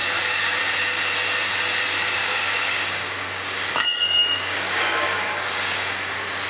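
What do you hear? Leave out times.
Metal clinks and knocks of tools and steel parts while a ladle friction brake's spring, nut and shaft are worked on.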